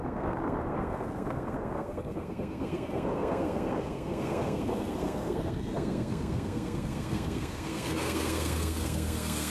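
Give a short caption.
Jet boat with a Berkeley jet pump running on the river, its jet wash and engine heard under wind noise on the microphone.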